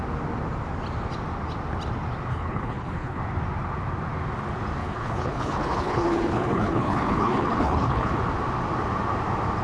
Sandbank on Rio Grande at Central Avenue. Recorded on Tascam DR-100MKII; Fade in/out 10 seconds Audacity, all other sound unedited.